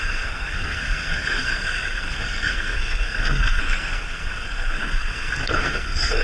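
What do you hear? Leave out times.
An RS100 sailing dinghy under way, water rushing along its hull and wind on the microphone, as a steady rushing noise.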